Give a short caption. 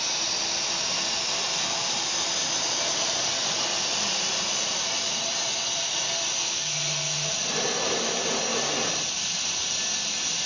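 2001 C.R. Onsrud 3-axis CNC router running with a steady high-pitched whine and hiss while its gantry travels toward the tool changer.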